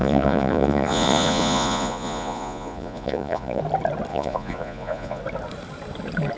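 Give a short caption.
Scuba diver breathing through a regulator underwater, heard through the camera housing.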